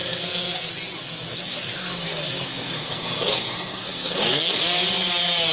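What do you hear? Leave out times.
Several two-stroke 120–130 cc underbone racing motorcycles revving hard as they pass, their high, buzzing engine notes rising and falling as riders shift and brake through a chicane.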